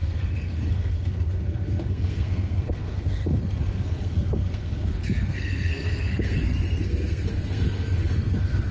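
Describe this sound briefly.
Freight train of covered hopper cars rolling past at low speed: a steady low rumble of wheels on rail, with repeated clicks and knocks from the trucks.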